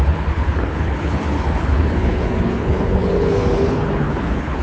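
Steady low rumble of traffic, a street ambience, with a faint engine-like hum that swells a little about three seconds in.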